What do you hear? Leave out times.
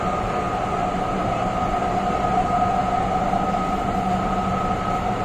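Athens Metro Line 1 electric train running through a tunnel, heard from inside the carriage: a steady rumble of wheels on the rails with two held droning tones.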